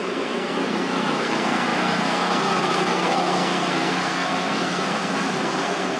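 Steady engine hum of a passing motor vehicle, swelling to its loudest about three seconds in and then fading.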